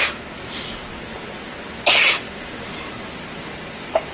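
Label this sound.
sneeze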